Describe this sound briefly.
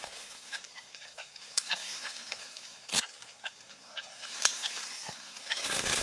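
Brown capuchin monkeys giving repeated short, honking alarm calls while mobbing a boa constrictor, with a few sharp knocks in between.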